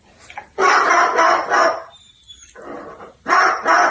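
Barking: a quick run of four short barks about a second in, then two more near the end.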